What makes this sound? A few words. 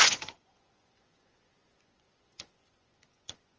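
clicks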